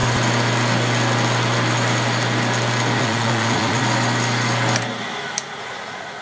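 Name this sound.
drill press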